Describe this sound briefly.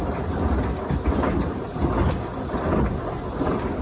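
Beko WDR7543121S washing machine's drum turning during the wash, tumbling wet, sudsy laundry through water with uneven sloshing and soft thuds.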